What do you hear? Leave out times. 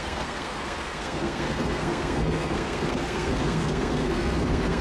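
Heavy rain pouring onto leaves, potted plants and waterlogged pavement in a thunderstorm.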